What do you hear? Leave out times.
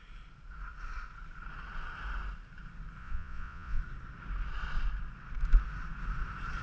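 Wind buffeting the microphone of a camera worn by a downhill skier, with skis scraping over hard-packed groomed snow.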